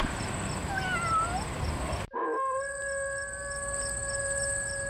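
Dog howling: a short wavering howl about a second in, then a long steady howl from about two seconds in, over a constant high insect trill like crickets. A sharp click comes just after the start.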